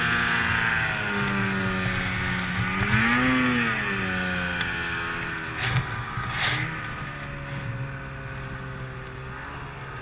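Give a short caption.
2008 Ski-Doo Summit 800 cc two-stroke snowmobile engine held at steady high revs while ploughing through deep powder.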